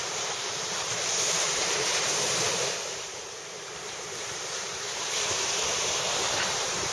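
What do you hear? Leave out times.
Ocean surf washing and breaking on a beach in slow, rising and falling surges, with wind buffeting the microphone.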